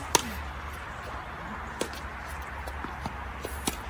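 Tennis rally: a sharp racket strike on the ball a third of a second in, then fainter, more distant hits and ball bounces about two seconds in and again near the end, over a steady low rumble.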